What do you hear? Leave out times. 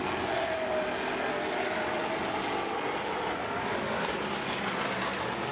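Several demolition race cars' engines running hard around a short oval, their pitch rising and falling as they rev, with tyres squealing as cars slide through the turn.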